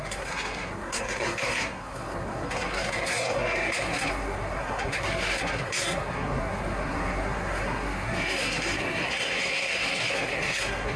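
A steady, low engine hum runs throughout, with scattered knocks and clicks over it.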